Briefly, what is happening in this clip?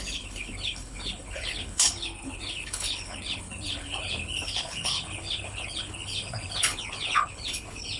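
A flock of broiler chickens clucking and peeping.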